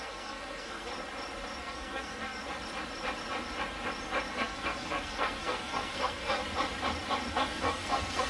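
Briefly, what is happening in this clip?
Steam locomotive chuffing from a sound-equipped HO-scale Union Pacific steam locomotive: an even beat of hissing exhaust chuffs that fades in and grows steadily louder as the train approaches.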